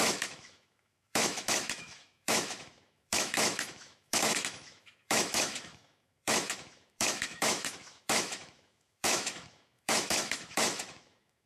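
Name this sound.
gunshots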